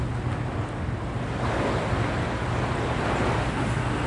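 Sea water lapping around a person standing chest-deep, with wind buffeting the phone's microphone: a steady noisy rush with a low rumble underneath.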